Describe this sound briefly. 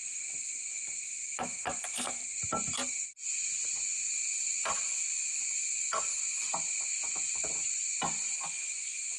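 A steady, high chorus of insects, breaking off for an instant several times. Over it come sharp knocks and taps of tool work on bamboo, singly and in quick clusters of two to five.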